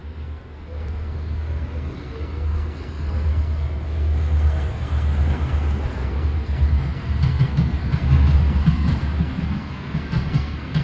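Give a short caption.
Diesel-electric locomotive hauling a passenger train past: a steady low engine drone with wheels clattering over the rails.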